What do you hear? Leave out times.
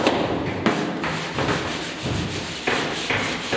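Wooden rolling pin rolling out balls of dough on a floured table: a continuous run of rubbing strokes, broken by knocks of the pin against the table.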